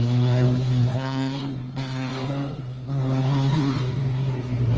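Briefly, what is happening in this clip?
Race car engines running hard on the circuit: a steady engine drone throughout.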